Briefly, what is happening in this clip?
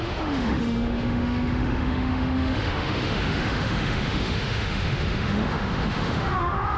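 BMW E36 drift car at speed: engine running and tyres squealing while it slides, with heavy wind rumble on the microphone.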